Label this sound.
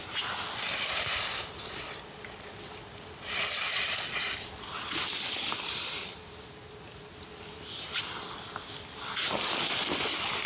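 rustling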